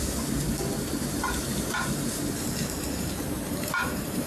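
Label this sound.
grilling meat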